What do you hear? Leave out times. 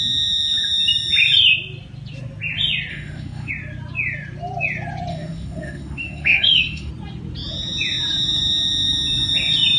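Common iora singing.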